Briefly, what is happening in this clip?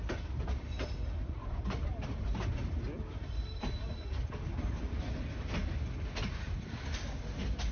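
Local passenger train running, heard from an open carriage window.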